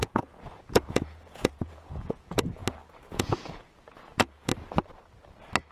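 Footsteps crunching on frozen, frost-covered bog ground and thin snow: sharp, crisp crunches about two a second at an uneven walking pace.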